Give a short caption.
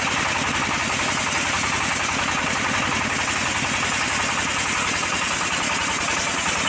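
Homemade band sawmill sawing through a teak log: the band blade cutting steadily while the engine driving the mill runs at an even speed throughout.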